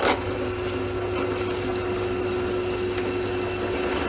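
Benchtop drill press running at about 1000 RPM with a 6 mm brad point bit drilling through a strip of wood. It starts suddenly about a quarter second in and then runs as a steady motor hum with a steady tone above it.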